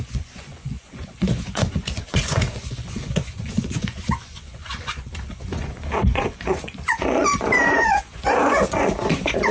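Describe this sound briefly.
Miniature schnauzer puppies play-growling in bursts as they wrestle, with soft scuffling of paws on a fabric blanket.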